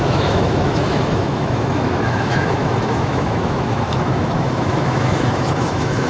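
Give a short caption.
Steady road traffic noise with a low hum.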